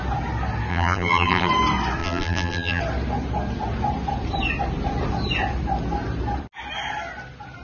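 Rooster crowing once, about a second in, over a fast, steady pulsing chirr; the sound cuts out abruptly near the end.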